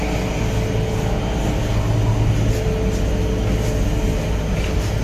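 Škoda EJ575 electric train standing at a station, its on-board equipment humming steadily with a low drone and a faint higher tone. The low hum swells a little about halfway through, and there are a few light ticks.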